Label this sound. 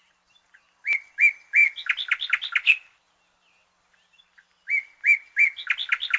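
bird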